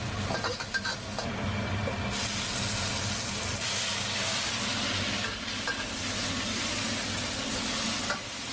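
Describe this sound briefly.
Stir-frying in a wok: garlic and XO sauce sizzling in hot oil while a metal wok spatula stirs and scrapes against the pan.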